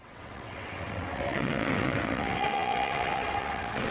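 Background rumble fading in from silence, growing stronger about one and a half seconds in, with a steady held tone over it through the second half.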